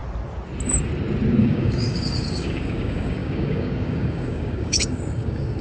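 High, thin chirps of small songbirds over a steady low rumble: a short chirp about half a second in, a quick run of calls between two and three seconds, and a sharp single call about four and a half seconds in.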